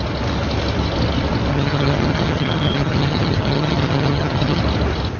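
Heavy truck engine running, loud and steady with a strong low end, then fading away near the end.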